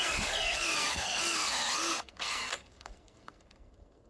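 Cordless drill boring a sap-tapping hole into a mono maple (gorosoe) trunk: a loud motor whine whose pitch dips and recovers over and over as the bit bites, for about two seconds, then a second short burst before it stops.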